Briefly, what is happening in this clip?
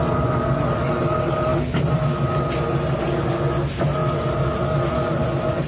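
Electrolux LAI17 17 kg top-load washing machine agitating a load of towels.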